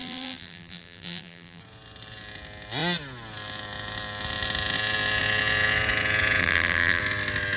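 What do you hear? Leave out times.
HPI Baja 5B RC buggy's two-stroke petrol engine, geared 19/55, revving in short throttle blips.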